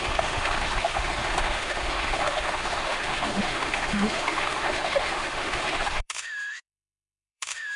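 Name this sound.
stream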